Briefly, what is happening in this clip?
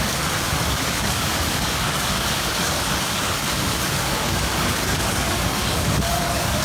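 Steady rain falling across rooftops, an even hiss with a low rumble underneath.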